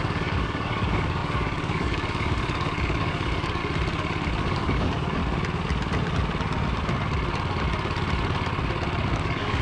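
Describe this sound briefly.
Walk-behind tractor's small single-cylinder engine running steadily as it pulls the machine along, with an even, close-up low pulsing beat.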